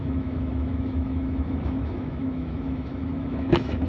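Cab noise of a Volvo truck tractor on the move: the diesel engine's steady low rumble with a faint steady hum over it. A single sharp click sounds near the end.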